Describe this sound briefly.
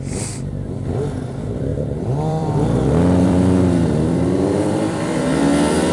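Motorcycles in a group: a steady engine drone.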